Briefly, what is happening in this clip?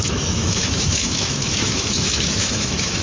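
Water poured from a bucket splashing onto a burning gas cylinder and the ground, over the steady hiss of the gas jet flame at the cylinder valve, which keeps burning through the water.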